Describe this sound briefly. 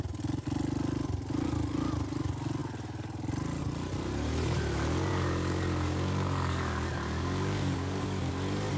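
Honda 250 off-road engine revving up and down as it is ridden through mud, its pitch rising and falling over and over with the throttle.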